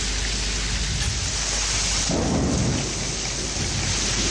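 Squall rain and gusting wind, with a short, loud clap of thunder a little over two seconds in.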